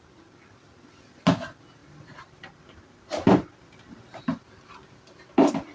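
Five scattered knocks and clatters of hard plastic on plastic: a plastic jug bumping a plastic basin and a jerrycan funnel while liquid detergent is scooped and poured.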